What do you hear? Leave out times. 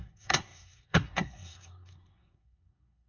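Stamping supplies handled on a craft table.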